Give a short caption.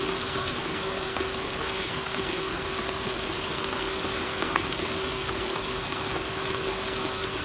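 Steady hiss of background noise with a faint steady hum, and no distinct splashes or other events.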